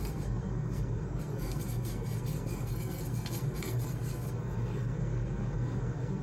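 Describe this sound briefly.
A paintbrush scrubbing and swirling in watercolor paint pans, a faint rapid scratchy rubbing, over a steady low hum.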